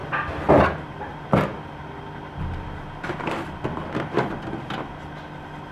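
A cardboard miniatures box and its plastic model sprues being handled on a wooden table. A few sharp knocks come in the first second and a half, the loudest about a second in. After that come lighter clicks and rattles as the plastic sprues are lifted out.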